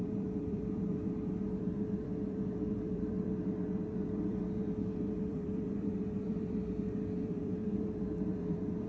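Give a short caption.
Air fryer fan running with a steady hum, over onions sizzling in oil in a pan.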